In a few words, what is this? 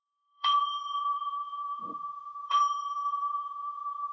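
singing bowl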